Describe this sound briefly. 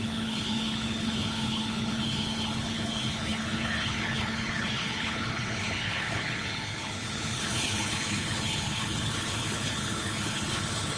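Small battery-driven electric motor turning the fan and core stages of a 3D-printed Trent 900 model jet engine at about 72 RPM: a steady whir with several held tones.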